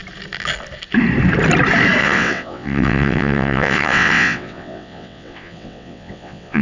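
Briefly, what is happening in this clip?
A scuba diver breathing through a regulator underwater.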